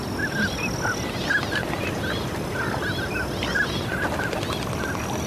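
A flock of ducks on open water calling: many short overlapping calls, several a second, over a steady background hiss.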